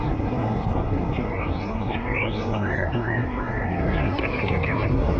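Birds chirping and calling over a steady background hiss, fading in at the start. Two long rising whistles come about one and a half seconds in, and a quick run of short chirps near the end.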